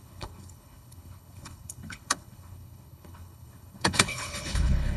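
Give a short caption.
2015 Mercedes-Benz C300 4MATIC's 2.0-litre turbocharged four-cylinder being started.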